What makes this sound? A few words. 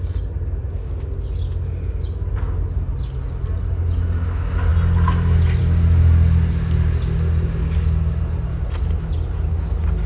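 rooster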